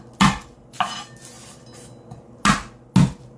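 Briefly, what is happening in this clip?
Chef's knife blade smashing garlic cloves against a bamboo cutting board.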